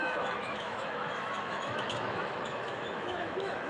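Steady crowd noise in a basketball arena during live play, with a ball bouncing on the hardwood court.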